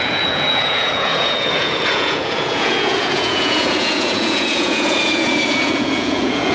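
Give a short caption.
Jet noise of a Kawasaki C-1 transport's two turbofan engines during a low display pass, with a high whine that falls slowly in pitch as the aircraft goes by.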